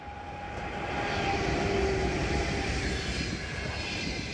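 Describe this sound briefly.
ChS7 electric locomotive hauling a passenger train past at speed.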